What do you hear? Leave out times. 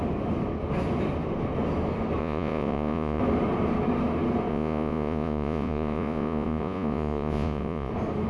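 Metro train running between stations, heard from inside the carriage: a steady rumble of wheels and running gear.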